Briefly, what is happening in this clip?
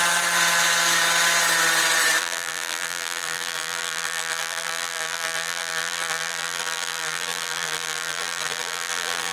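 Electric angle grinder with a wood-carving head running at a steady whine while lightly grinding walnut, smoothing out chainsaw-blade marks.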